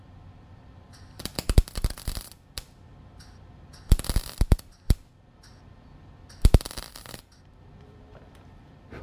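Wire-feed welder laying short welds on a steel patch panel in a windshield frame: three crackling bursts of arc, each under a second long, a couple of seconds apart.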